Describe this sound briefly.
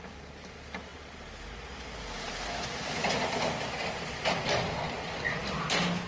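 Diesel engines of a Shantui crawler bulldozer and dump trucks running steadily.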